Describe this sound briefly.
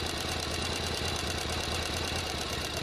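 Small electric motor of a homemade toy concrete mixer running steadily as it turns the drum, with a high whine over a fast, fine rattle.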